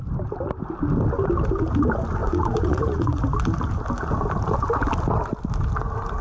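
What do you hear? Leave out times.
Muffled water noise recorded underwater: sloshing and gurgling with occasional knocks.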